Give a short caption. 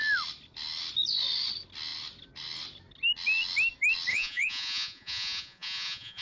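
Bird-trapping lure recording of small songbirds' noisy alarm and distress calls: dense, rapid, harsh chattering from several birds at once, with occasional short whistled notes and high thin trills.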